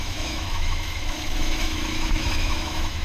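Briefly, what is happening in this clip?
Aprilia Tuareg 660's parallel-twin engine running at low speed over a rough dirt lane, over a heavy low rumble.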